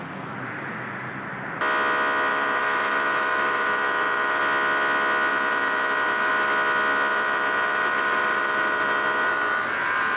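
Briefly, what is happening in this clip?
Soft hiss of TIG welding on a stainless steel tube.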